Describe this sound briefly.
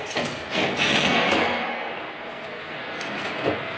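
Cordless power driver sending screws into light-gauge steel truss members.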